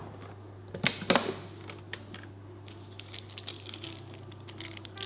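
Electric rice cooker set down on a countertop with a thud, then two sharp clicks about half a second in as its lid latch is released and the lid opens, followed by light scattered clicks and taps.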